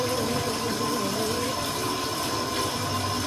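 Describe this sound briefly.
Water spraying steadily from a handheld shower wand onto hair and into a wash basin, an even hiss of running water.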